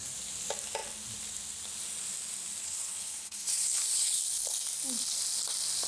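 Pork belly slices sizzling on a hot griddle pan, with a few light clicks of tongs and chopsticks on the plate. The sizzle turns louder and brighter about three and a half seconds in. A brief sound sliding down in pitch at the very start is the loudest moment.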